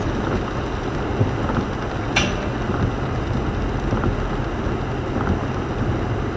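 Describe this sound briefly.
Steady rain and wet-road noise inside a 1998 Toyota 4Runner driving in the rain: an even hiss of tyres on wet pavement and rain on the vehicle.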